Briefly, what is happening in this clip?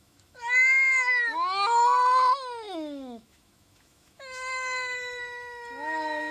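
Domestic cats yowling in a standoff: three drawn-out, wavering calls.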